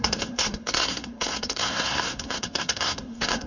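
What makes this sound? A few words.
welder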